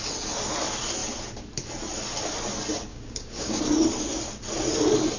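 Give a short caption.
Pocket-size Schticky reusable sticky lint roller rolled in repeated strokes over the faceted resin drills of a diamond painting, a gritty rubbing rasp with brief pauses between strokes. The tacky roller is lifting cat fur off the surface.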